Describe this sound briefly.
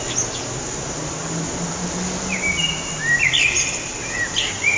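Common blackbird singing three separate phrases of low fluting notes that break into high, squeaky twitters, over a steady hiss.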